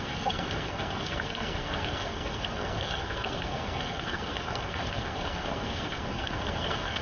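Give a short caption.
Water rushing and trickling along the hull of a paddled racing canoe, a steady wash with scattered small splashes and knocks.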